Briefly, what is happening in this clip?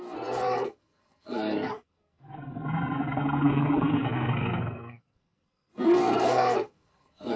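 Bear growling and roaring.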